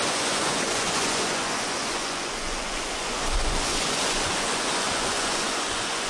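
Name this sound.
surf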